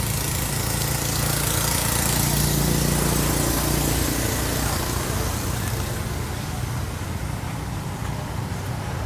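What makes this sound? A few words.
vehicle engine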